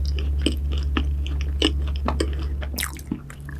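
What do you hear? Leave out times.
Close-miked bites and chewing of a cookie choux pastry, its crisp crackly top crunching in many sharp, irregular crackles.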